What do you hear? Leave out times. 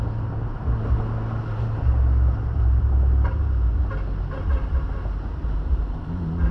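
Car engine and road noise heard from inside the cabin, with a heavy low rumble; the engine's pitch rises several times as the car accelerates.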